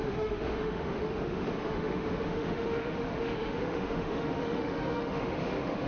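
Moscow metro 81-717/714 train running between stations: a steady loud rumble of wheels on rail, with the traction motors' whine slowly rising in pitch.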